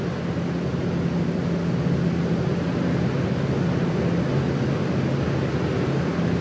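Electric pedestal fan running steadily: an even whoosh of moving air over a constant low motor hum.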